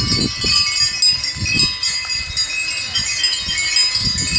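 Several small metal bells jingling, their ringing tones overlapping and sustained, with three dull low thumps: at the start, about two seconds in and near the end.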